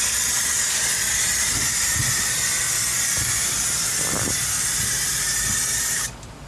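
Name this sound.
aerosol spray can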